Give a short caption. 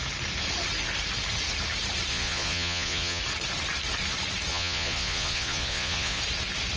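Daing na bangus (split, marinated milkfish) frying in hot oil in a pan: a steady sizzle full of small crackling pops of spitting oil.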